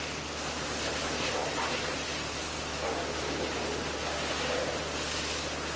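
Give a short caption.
Large industrial vacuum hose sucking up material from the pit: a loud, steady rush of air over a constant low hum from the vacuum unit.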